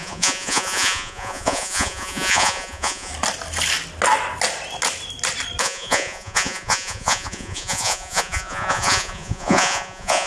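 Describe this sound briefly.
A shovel jabbing and packing a wet mix of cement, soil, sand and whole unshredded trash into a wooden block mould.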